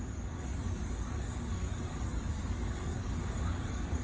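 Steady low rumble inside a Tri-Rail passenger coach as the train rolls along, with no distinct knocks or changes.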